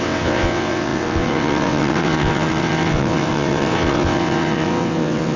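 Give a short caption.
Wacker vibratory plate compactor running, its small petrol engine giving a steady drone while the plate pounds a fine crushed-gravel base, with uneven low knocks.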